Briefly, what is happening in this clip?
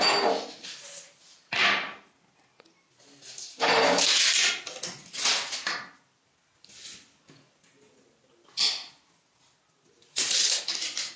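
Steel tape measure being handled: short rattling zips and clacks as the blade is pulled out and retracted against the case. About a dozen separate bursts come with silent gaps between them.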